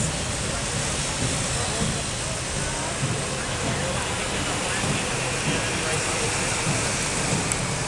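Steady wash of city street traffic: cars, taxis and motorcycles passing through a wide intersection, engines and tyres blending into one even noise, with faint voices of people nearby.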